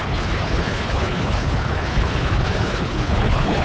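Steady wash of ocean surf breaking on a sand beach, with wind buffeting the microphone.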